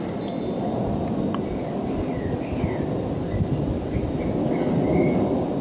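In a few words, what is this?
jet bomber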